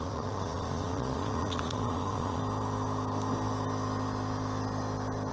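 A steady low hum with a buzzing edge, unchanging throughout, with a brief high chirp about one and a half seconds in.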